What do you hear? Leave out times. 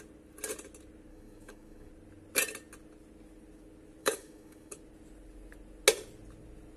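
Sharp clicks and clinks of a stainless-steel mesh tea strainer and its plastic rim being set into a glass teapot and handled.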